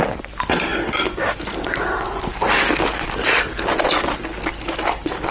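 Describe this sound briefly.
Close-miked crunching bites and chewing of a crisp, sesame-topped stuffed flatbread: an irregular run of sharp, crackly crunches with softer chewing between them.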